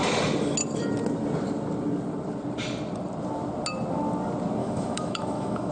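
A short slurp of noodles at the start, then a few light clinks of an eating utensil against a ceramic plate.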